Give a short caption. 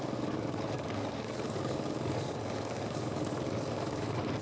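Janome Skyline S9 sewing machine stitching at speed while free-motion thread painting: a steady running hum of the motor and needle that swells and eases as the speed changes.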